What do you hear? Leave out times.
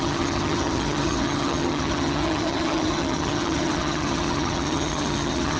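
Mack Granite garbage truck's diesel engine running steadily with a constant drone while it powers the hydraulic crane lifting and emptying a Bagster bag.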